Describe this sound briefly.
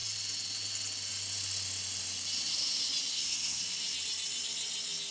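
A tool working metal, making a steady rasping noise throughout.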